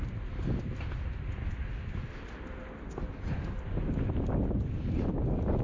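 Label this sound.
wind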